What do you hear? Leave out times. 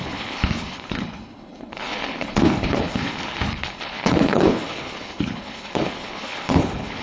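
Aerial fireworks bursting in a continuous display.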